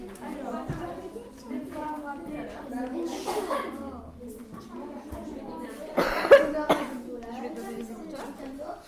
Leforest, France - Classe des CM2, Ecole Jean Rostand
Bruits de la classe des CM2 de Mme Monnier. Les élèves préparent leurs exposées et travaillent sur l'enregistrement de bruits pour un livre audio.
Sounds of the CM2 class of Mrs Monnier. Pupils are working on their exposes and the recording of sounds for an audio book.